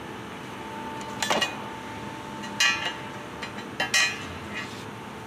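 Three sharp metallic clinks of laser-cut steel pieces knocking against the 12 mm steel plate as they are handled, about a second and a half apart. Under them runs a steady machine hum with a faint steady tone.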